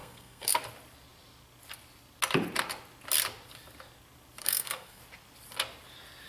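Metal wrench clicking and clinking on the battery terminal bolts as they are tightened down: sharp knocks at uneven intervals, one every second or two.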